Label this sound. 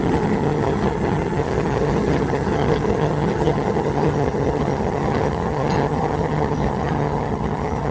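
locomotive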